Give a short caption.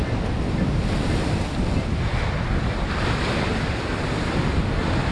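Ocean surf breaking on a rocky shore, with wind buffeting the microphone.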